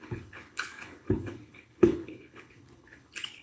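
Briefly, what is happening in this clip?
Close-up eating sounds: a person chewing rice and vegetables in irregular bursts, with clicks of a metal spoon against a plate.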